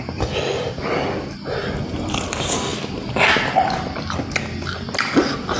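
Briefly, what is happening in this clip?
A person chewing and biting fried chicken close to the microphone, with wet chewing, breathing and a few sharp clicks from bites.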